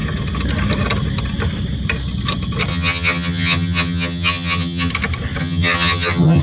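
Scattered light clicks and ticks at an irregular pace over a low steady hum, with a brief low voice-like sound near the end.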